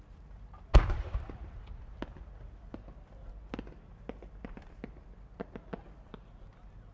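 Large aerial firework shell: one loud boom about half a second in that echoes out, then scattered small sharp pops and cracks over the next several seconds.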